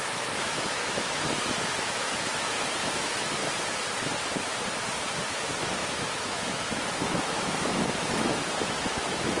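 Surf breaking and washing onto a beach: a steady rushing wash of waves that swells a little near the end.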